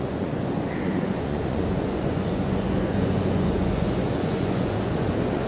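Steady rushing background noise with a faint low hum, like a running machine such as a fan.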